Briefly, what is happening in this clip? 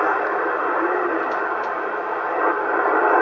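Static hiss from a Yaesu transceiver receiving 27.625 MHz in upper sideband.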